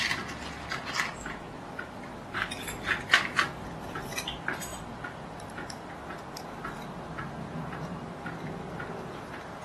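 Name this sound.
small parts handling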